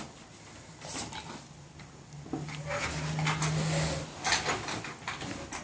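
Handling noise from a child's pink plastic drawing board with a carry handle as it is lifted and turned: several short plastic knocks and clicks, with a longer stretch of rubbing and rustling about two and a half seconds in.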